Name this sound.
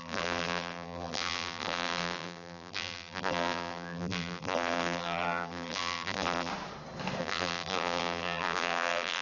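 skateboard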